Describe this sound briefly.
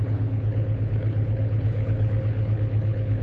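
Recorded diesel engine sound of a backhoe excavator, played back by a DF Player mini through the model's small speaker: a steady running throb with a fast even pulse.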